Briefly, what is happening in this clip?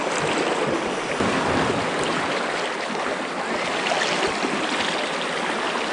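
Waves washing against shore rocks, a steady rush of water.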